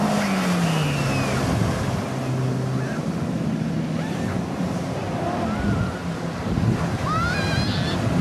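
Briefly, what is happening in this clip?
Kawasaki STX-15F jet ski's four-stroke four-cylinder engine running, its pitch rising and falling as the throttle changes, over a constant hiss and rush of spray and water.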